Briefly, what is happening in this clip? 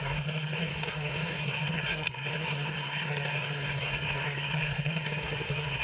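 Allis-Chalmers WD tractor's four-cylinder engine running steadily under load while its mounted two-row corn picker works through standing corn.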